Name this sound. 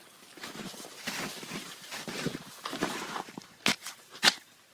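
snow crunching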